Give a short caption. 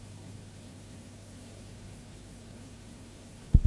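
Steady electrical hum on the microphone line.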